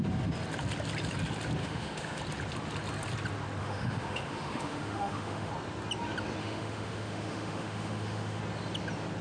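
Crimson rosellas splashing in a shallow stone birdbath, the loudest splash right at the start and smaller splashes a few times after, with scattered short high chirps over a steady low hum.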